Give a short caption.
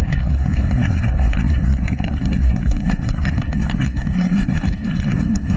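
Mountain bike riding fast down a dirt trail, with wind buffeting the action camera's microphone and the tyres rolling over the ground: a loud, steady low rumble.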